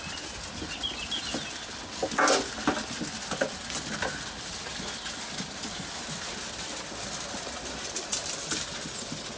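Zwartbles sheep crowding at feed troughs, with faint bird chirps in the background. One loud sudden noise comes about two and a half seconds in, followed by a few softer knocks.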